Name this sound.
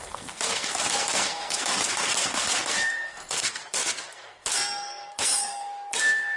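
gunfire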